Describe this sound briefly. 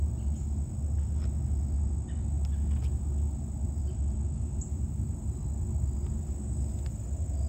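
Crickets trilling steadily in a high, thin, unbroken tone, over a louder low rumble, with a few faint ticks.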